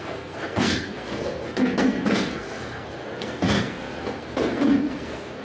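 Boxing-glove punches landing during sparring: a series of sharp slaps and thuds about a second apart, some coming in quick pairs.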